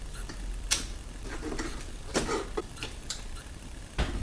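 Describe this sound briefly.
Irregular light clicks and taps from glass plates and white clips being handled and fitted together, with a few duller knocks.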